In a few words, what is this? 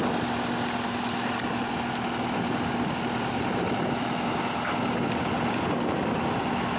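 diesel engine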